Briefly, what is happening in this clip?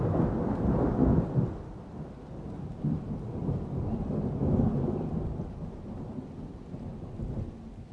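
Rolling thunder.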